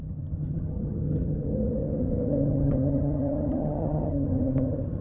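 Toyota GR Supra's B58 turbocharged inline-six accelerating hard, heard from inside the cabin. The engine note climbs steadily, drops sharply a little over four seconds in at an upshift of the 8-speed ZF automatic, then eases down, over a steady rumble of road noise.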